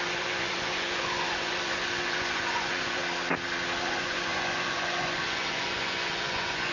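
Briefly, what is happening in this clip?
Steady drone of an American Champion Decathlon's piston engine and propeller in flight, heard inside the cockpit.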